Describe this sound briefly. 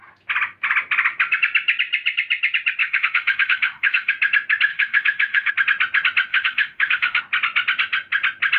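Female yellow-vented bulbul in agitated calling: a long, loud, fast rattling chatter with a wavering pitch, broken by a few short pauses. This is the 'ngamuk' female call that keepers use to draw a male bulbul into singing.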